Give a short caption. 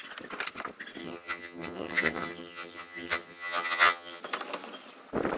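Irregular clicks and light knocks of hands and tools handling parts during radiator removal on a Toyota Hilux.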